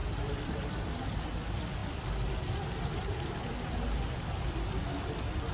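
Steady outdoor ambience: a continuous wash of noise, heaviest at the low end, with faint, indistinct voices in it.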